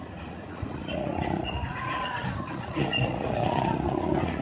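Diesel engine of a Hino box truck running as the truck pulls slowly round a hairpin bend, growing louder from about half a second in as it passes close by.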